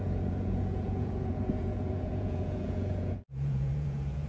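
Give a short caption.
Car engine running while driving, heard from inside an open-top convertible.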